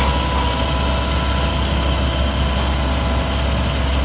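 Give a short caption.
2014 Komatsu PC138US-10 hydraulic excavator working its boom, arm and bucket: its four-cylinder diesel runs steadily under a steady hydraulic whine.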